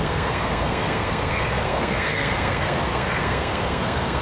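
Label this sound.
bird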